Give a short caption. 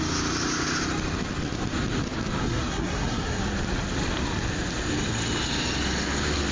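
Honda CG 150 Fan motorcycle's single-cylinder four-stroke engine running while being ridden through traffic, the revs rising and falling several times through the gears.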